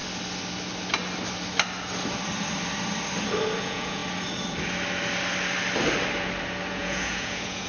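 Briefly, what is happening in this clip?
Press brake folding sheet metal: a steady machine hum runs throughout.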